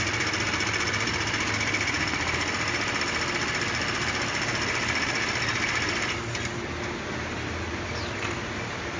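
Keestar LoopSEW65 automatic FIBC loop-attaching sewing machine stitching a webbing loop onto woven big-bag fabric with a fast, even needle rhythm. About six seconds in, the stitching stops, leaving a quieter steady machine hum with a couple of faint clicks.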